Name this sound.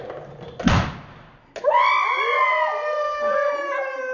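balloon pop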